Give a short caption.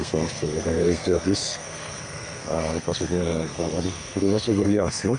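Insects giving a steady, high-pitched drone behind a man's voice talking in several stretches.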